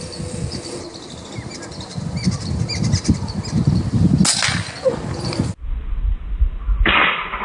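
Two sharp shots from a Nova Vista Alpha PCP air rifle, one about halfway through and another near the end followed by a fainter click, over low rustling handling noise.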